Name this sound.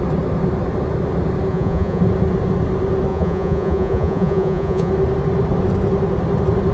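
car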